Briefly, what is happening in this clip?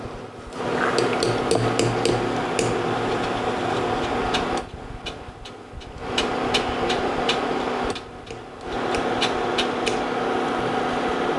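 Wire spider strainer tapping against the rim of a frying pan to shake off oil from the fried cheeselings, in two runs of quick metallic taps. Under it runs the steady electric hum of an induction cooktop.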